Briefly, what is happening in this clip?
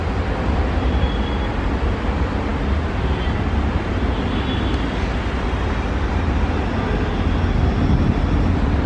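WDG4 diesel locomotive's EMD 16-cylinder two-stroke engine working hard in a high notch as it pulls a passenger train away from a stop, a steady deep rumble.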